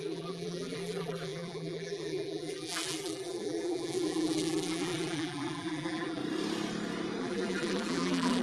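Motor vehicle engine running, its pitch shifting and getting louder near the end, with a single sharp click about three seconds in.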